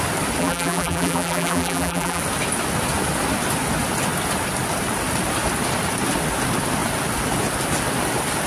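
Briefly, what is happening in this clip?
Heavy rain falling steadily, with water streaming off the roof edge onto plants and the ground below, making a dense, even hiss with many small drips and splashes.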